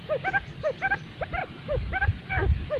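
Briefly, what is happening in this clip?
Quail calling: many short, rising chirping notes.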